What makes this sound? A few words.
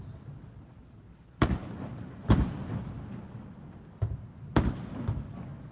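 fireworks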